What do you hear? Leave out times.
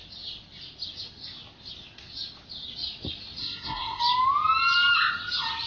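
Captive snowcock calling.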